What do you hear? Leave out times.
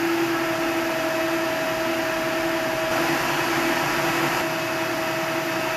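Metal lathe switched on with a click.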